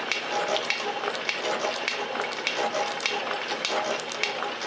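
Rhodes metal shaper running, its ram stroking back and forth as the cutting tool planes the side of a cast steam chest, a steady machine noise with repeated clicks and brief ringing tones.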